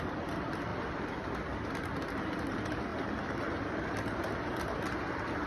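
Model electric freight train rolling steadily along its track, a continuous rumble and whir of the motor and wheels with faint clicks as the cars pass over the rail joints.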